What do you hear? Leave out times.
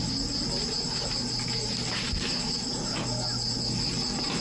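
Steady high-pitched insect trilling, like crickets, carries on throughout. Over it come soft scrapes and rustles of hands pressing potting soil into a plastic pot.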